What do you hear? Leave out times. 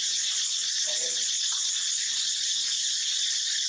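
Steady high-pitched drone of an insect chorus.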